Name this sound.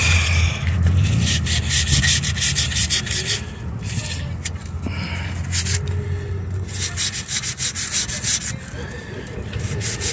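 rubbing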